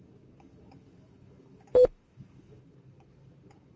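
A single short, loud beep about two seconds in, over faint steady background hum with soft ticking.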